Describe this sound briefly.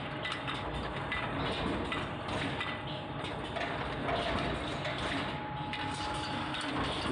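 RL-6 high-speed automatic blow moulding machine running in production, a continuous mechanical clatter with many rapid clicks and knocks over a steady hum.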